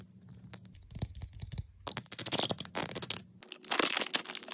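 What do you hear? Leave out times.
Plastic toy capsule packaging being unwrapped by hand.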